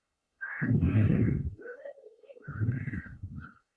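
Loud, harsh animal calls: two long calls about two seconds apart, the first the loudest, joined by a wavering tone.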